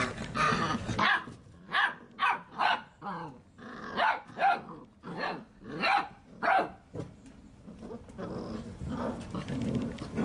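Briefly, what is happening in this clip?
Labrador puppies barking at play.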